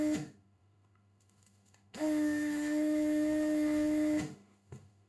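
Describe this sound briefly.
Vacuum pump of a Weller desoldering iron running with a steady hum and hiss as it sucks solder from the leads of an open fuse resistor on a car stereo board.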